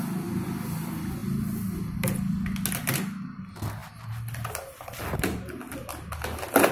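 Sharp clicks and taps of felt-tip marker pens being handled, capped and set down on a table, the loudest pair near the end. A low rumble dies away about halfway through.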